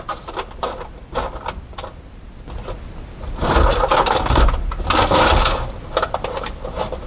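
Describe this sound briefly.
Crinkling and rustling of a foil-faced Dynamat sound-deadening sheet and its paper backing as they are handled, peeled and pressed onto a car's floor pan, in several bursts with a few sharp knocks between.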